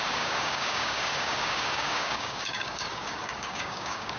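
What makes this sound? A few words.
metal pan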